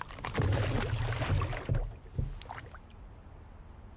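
Water splashing and knocks against a kayak's hull as a pike is put back over the side, with a loud, noisy stretch and several sharp knocks in the first two and a half seconds.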